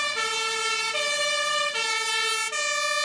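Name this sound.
fire engine siren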